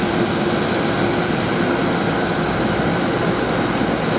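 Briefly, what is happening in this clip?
Twin jet engines of a Boeing 767 airliner idling at taxi power, a steady jet whine and rumble.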